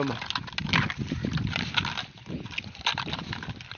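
Irregular footsteps on a muddy dirt path, with brushing and rustling of plants along the way.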